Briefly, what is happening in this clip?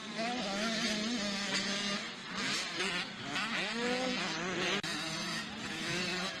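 Several junior motocross bikes racing on a dirt track, their engines revving up and down as the riders accelerate, shift and back off, with more than one engine heard at once.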